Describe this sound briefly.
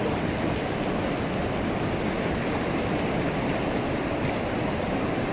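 River water rushing steadily over rocks and shallow rapids: an even, unbroken flowing noise.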